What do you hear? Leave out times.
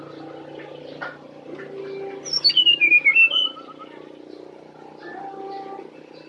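Brown-chested jungle flycatcher singing.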